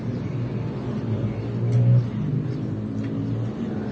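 A low motor hum, like a passing engine, that grows louder to a peak about two seconds in and then eases off.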